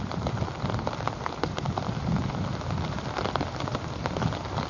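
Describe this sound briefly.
Heavy rain falling close by, a steady hiss with many individual drops pattering.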